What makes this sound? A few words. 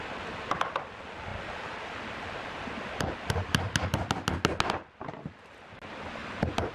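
knocking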